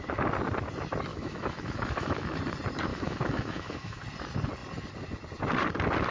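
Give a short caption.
Hidromek 410 crawler excavator working: diesel engine and hydraulics under load as soil pours from the bucket into a dump truck's bed.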